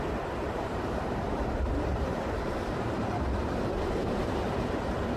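Sea surf washing and churning among black volcanic rocks at the shoreline: a steady rushing wash that swells a little a couple of times.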